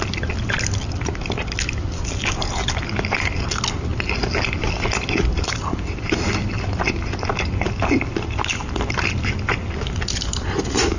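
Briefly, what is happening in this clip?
Close-miked eating: a person chewing mouthfuls of macaroni and cheese, with many short, irregular wet mouth clicks.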